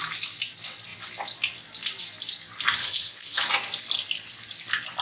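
Potato wedges sizzling in hot mustard oil with panch phoron in a kadhai: a steady hiss with irregular crackles and spits.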